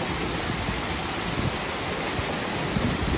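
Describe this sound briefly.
Steady rushing of water pouring into a polar bear enclosure's pool, an even hiss with no break.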